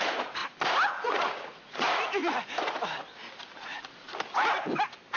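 Kung fu fight soundtrack: the fighters give several short high yells and cries that swoop up and down in pitch, mixed with sharp punch and kick hit effects.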